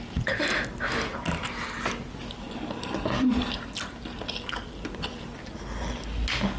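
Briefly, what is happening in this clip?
Two people eating soft white rice with metal spoons from ceramic plates: close chewing and mouth sounds, with short clicks of spoons on the plates now and then.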